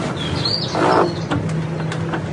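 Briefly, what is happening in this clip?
Mini microfiber roller rubbing and rolling over a sanded timber tabletop and through a roller tray in short strokes, while spreading hardwax oil.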